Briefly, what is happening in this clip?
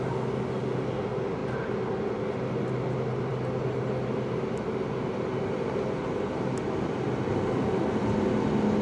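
Hitachi Class 395 Javelin electric multiple unit pulling away and passing close by, with a steady electric hum from its traction equipment.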